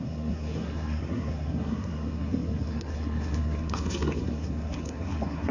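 A boat's engine running steadily with a low, even hum, and a single sharp knock near the end.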